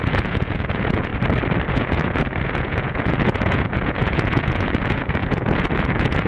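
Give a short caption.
Steady wind rush buffeting the microphone of a rider-mounted camera on a moving BMW R 1200 GS Adventure motorcycle, with the motorcycle's engine running underneath.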